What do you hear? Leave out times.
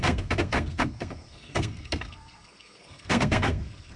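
Irregular knocks, bangs and scrapes of timber being handled and fixed while putting up wooden posts, some blows in quick clusters. A steady high hum runs in the background.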